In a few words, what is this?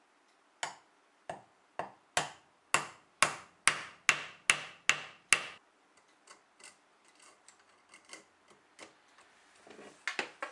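hammer and chisel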